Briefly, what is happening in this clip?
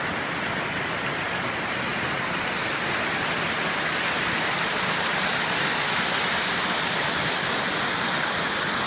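Flume Brook rushing over rocks and small falls: a loud, steady rush of water.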